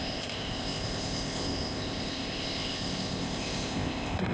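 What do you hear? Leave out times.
Empty autorack freight cars of a CSX train rolling past, a steady rumble of steel wheels on rail that grows slightly louder.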